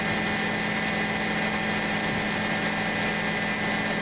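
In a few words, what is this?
electrical hum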